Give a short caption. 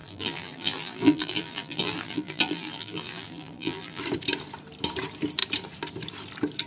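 Raw chicken pieces squelching wetly as a hand kneads them into a spice marinade in a steel bowl.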